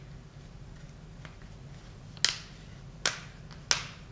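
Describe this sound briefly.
Plastic back cover of an LG LTE True HD smartphone being pressed onto the handset, its clips snapping into place with a series of sharp clicks.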